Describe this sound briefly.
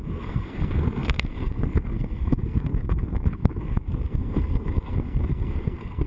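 Wind buffeting the microphone of a camera on a sailing dinghy under way, a loud, steady low rumble, mixed with water rushing past the hull and spray hitting the boat and lens in scattered short knocks.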